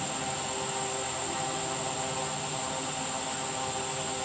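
Steady background hum and hiss with a constant high-pitched whine; no distinct chewing or other events stand out.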